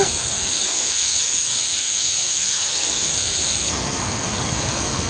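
Insects chirping in a faint, steady high-pitched drone.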